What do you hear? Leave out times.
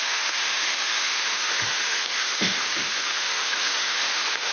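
Light knocks and clinks of handling a hot steel wok.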